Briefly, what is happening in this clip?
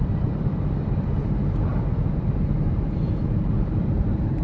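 Steady engine and road noise inside a moving car's cabin, a constant low rumble.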